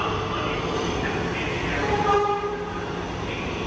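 R211 subway train running on track, with a steady rumble and rattle. About two seconds in, a brief high pitched tone sounds over it.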